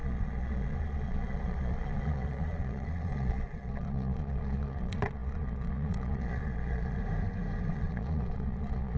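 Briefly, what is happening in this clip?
Loud, steady wind rumble on a bike-mounted camera's microphone, with tyre and road noise, from a road bike riding at race speed in a pack.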